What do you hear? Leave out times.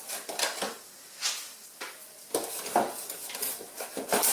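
Metal cutlery clinking and knocking against a plastic cutlery tray as it is wiped out by hand: a dozen or so irregular clicks and rattles.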